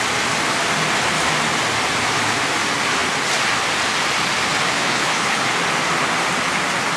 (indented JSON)
{
  "title": "10 Tierney Road - 5am Recording of Thunder, Rain and General Ambience.",
  "date": "2018-07-31 05:00:00",
  "description": "Not the best recording (setup in a hurry, to record the thunder before it passed) using a shotgun microphone sticking out the window. It was the first microphone on hand and I was half asleep and as I said...in a hurry!",
  "latitude": "51.44",
  "longitude": "-0.13",
  "altitude": "51",
  "timezone": "Europe/London"
}